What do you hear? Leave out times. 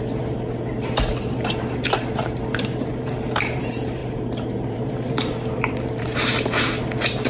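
Crab-leg shells cracking and clicking as they are picked apart by hand, with chewing and lip smacks in between, scattered and irregular, over a steady low hum.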